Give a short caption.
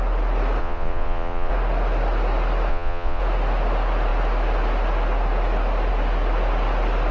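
Small Baltic Sea waves washing into the shallows at a river mouth: a steady, even wash of surf noise with a constant low rumble underneath.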